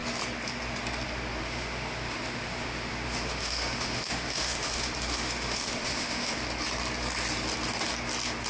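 Small clear plastic bag crinkling and rustling in the fingers as a folded fishing rig is worked into it: irregular soft crinkles and light ticks, picking up about three seconds in.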